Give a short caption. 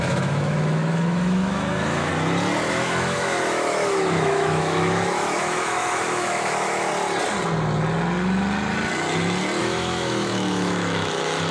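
International Harvester pickup truck doing a burnout: the engine is revved hard.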